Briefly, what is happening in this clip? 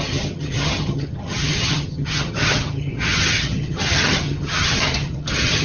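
Paintbrush stroking paint onto a wooden hutch.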